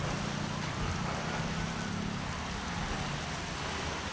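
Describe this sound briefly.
Heavy rain and strong wind of a windstorm, with a loud low rumble underneath and a few sharp knocks.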